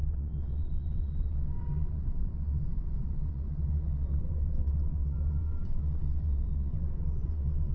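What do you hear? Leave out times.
Steady low road rumble of a moving car.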